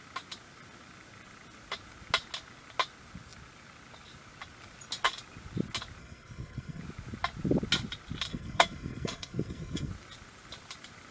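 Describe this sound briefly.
Crows pecking at dry food in a metal pan.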